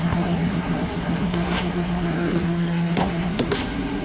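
A few sharp clicks from a column shift lever being worked against the park lock, over a steady low hum in the truck cab. The lever will not come out of park with the brake held: the brake-shift interlock stays locked, tied to a brake switch circuit fault (code C0161).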